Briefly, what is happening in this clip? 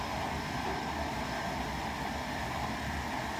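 Heathrow Express electric train running past with a moderate steady rumble.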